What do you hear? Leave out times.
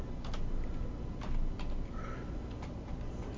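Typing on a computer keyboard.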